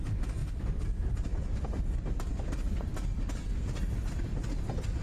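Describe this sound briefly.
Freight train cars, covered hoppers and tank cars, rolling past close by: a steady rumble of steel wheels on the rails with a rapid run of clicks and clacks as the wheels cross the rail joints.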